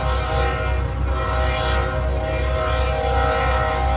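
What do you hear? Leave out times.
Diesel locomotive air horn sounding a chord in long held blasts.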